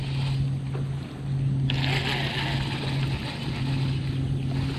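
A bass boat's electric trolling motor humming steadily at a low pitch, dropping out briefly about a second in and again past three seconds. There is one sharp click near the middle.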